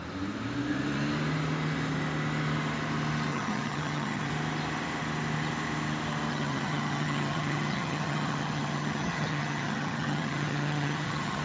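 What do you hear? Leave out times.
Diesel engine of a 75-ton mobile crane running steadily while it lifts a load.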